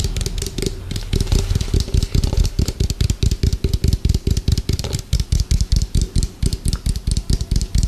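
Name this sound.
tapping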